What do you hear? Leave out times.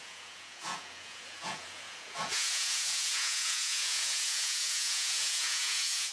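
Class C11 steam tank locomotive pulling out under steam.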